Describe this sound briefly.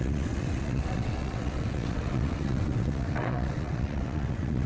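Low, steady rumble of a large passenger riverboat's engines while it manoeuvres out of port, with churned water along the hull.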